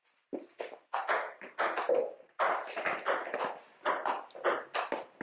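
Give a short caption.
Table tennis rally.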